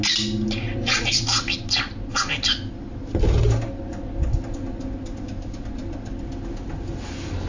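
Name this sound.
budgerigar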